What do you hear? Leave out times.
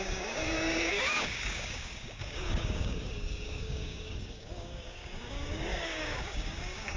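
Electric RC speedboat running on a 6S LiPo at speed, its motor whine gliding up and down in pitch with the throttle over the hiss of the hull's spray.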